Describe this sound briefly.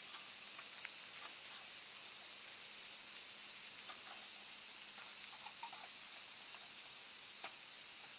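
A steady, high-pitched insect chorus shrilling without a break, with a few faint ticks and taps from small objects being handled over it.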